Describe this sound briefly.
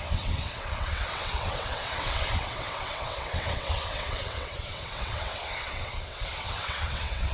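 Boeing 747-8F freighter's four GEnx jet engines running at taxi power as it rolls past: a continuous jet rush over an uneven, gusty low rumble.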